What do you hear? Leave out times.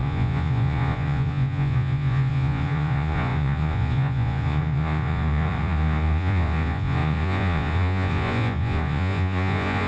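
Flat-bottom V-drive race boat's engine running at speed, a loud steady drone over the rush of water spray from its wake.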